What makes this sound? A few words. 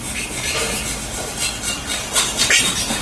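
rustling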